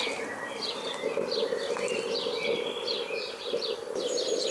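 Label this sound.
camp kettle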